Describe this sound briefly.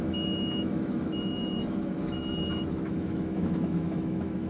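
Case CX220B hydraulic excavator's diesel engine running steadily, heard from inside the cab.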